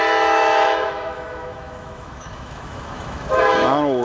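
GE Dash 9-40CW diesel locomotive's air horn, sounding a chord for the road crossing: one blast of about a second at the start, then a second blast beginning near the end with its pitch bending.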